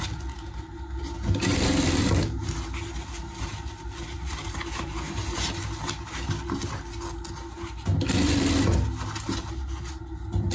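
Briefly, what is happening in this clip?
Industrial sewing machine stitching elastic into a garment edge, running in about seven short bursts with pauses between them while the fabric is repositioned. A faint steady hum fills the pauses.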